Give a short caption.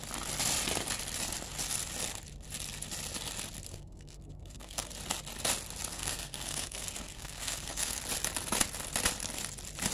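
Black plastic bag and the shrink-wrapped packs of toilet-paper rolls crinkling and rustling as they are handled and pulled out, with a few short pauses.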